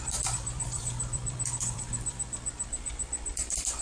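Computer mouse clicking: two quick pairs of clicks in the first two seconds, then a fast run of about four clicks near the end, over a low steady hum.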